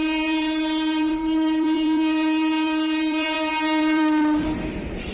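Electric locomotive horn sounding one long, steady blast that cuts off about four and a half seconds in. It gives way to the rumble and clatter of a container freight train passing close by.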